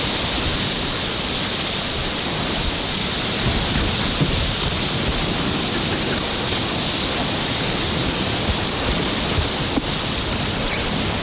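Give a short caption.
Whitewater rapids rushing and churning, heard at the water's surface from a kayak.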